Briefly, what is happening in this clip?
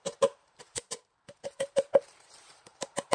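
Small hammer tapping enoki spawn plugs into drilled holes in a cherry log, in quick groups of two to four sharp strikes, each with a short ringing note.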